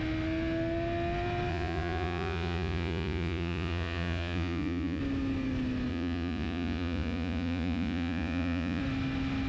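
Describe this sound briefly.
2017 BMW S1000RR inline-four sport bike engine, fitted with an Akrapovic exhaust, running hard at high revs on track. Its pitch is held high and climbs slowly.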